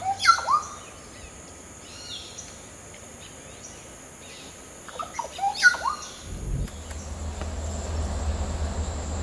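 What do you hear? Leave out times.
Caciques calling.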